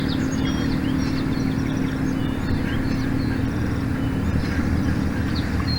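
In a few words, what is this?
songbird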